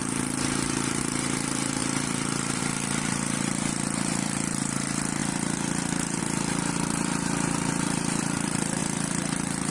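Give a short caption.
Scooter engine on electric start running on homemade petrol distilled from waste plastic bottles. A brief turn of the starter, a pause.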